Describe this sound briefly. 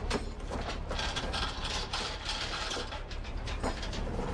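Heavy truck's diesel engine idling steadily, with scattered knocks and metallic clinks and rattles over it.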